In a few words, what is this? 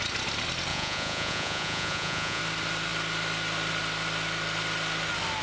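tractor engine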